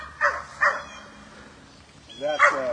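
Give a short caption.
Dog barking in short, separate barks.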